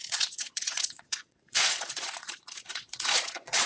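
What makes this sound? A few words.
card pack wrapper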